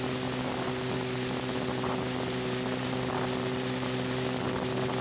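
Steady electrical mains hum with a layer of hiss: the background noise of a crudely transferred old film soundtrack.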